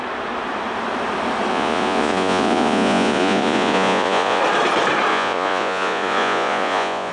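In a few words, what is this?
freight train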